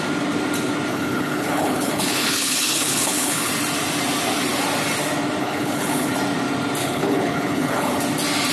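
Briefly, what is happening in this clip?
Band-saw log cutter for toilet-paper rolls running with a steady hum. Short hissing bursts come through it several times, the first two falling in pitch.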